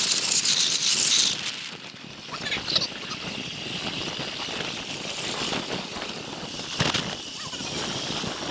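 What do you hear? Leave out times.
Wind buffeting the microphone of a camera on a moving vehicle: an uneven rushing hiss that swells in gusts, with the vehicle's road noise underneath.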